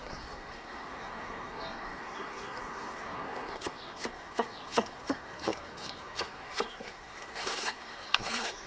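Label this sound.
food preparation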